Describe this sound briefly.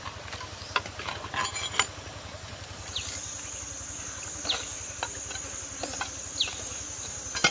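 Outdoor cooking handling: scattered light clicks and clinks of a knife and pan being worked, over a steady low background noise.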